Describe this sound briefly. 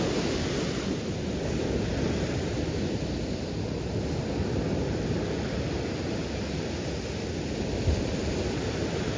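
Gulf of Mexico surf breaking and washing up a sandy beach in a steady wash.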